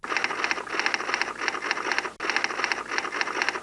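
Dense, rapid clattering noise on the game footage's soundtrack, with a brief break a little over halfway through, cut off abruptly just before the end.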